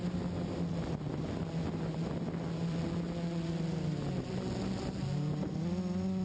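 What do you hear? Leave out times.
Blade 350QX quadcopter's brushless motors and propellers buzzing loudly, picked up by the camera mounted on its frame. The pitch wavers up and down as the motor speeds change in flight.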